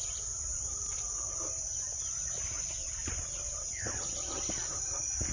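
Insects keeping up a steady high-pitched drone, over a low rumble and a few faint chirps.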